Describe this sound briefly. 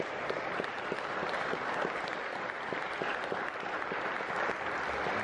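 Audience applauding steadily in a reverberant church.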